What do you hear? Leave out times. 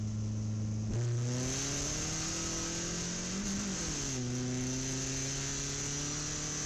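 Dirt-track stock car's engine at race speed, heard from inside the car.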